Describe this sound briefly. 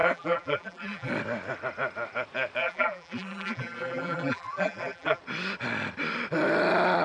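A man's wild, wordless screaming and groaning.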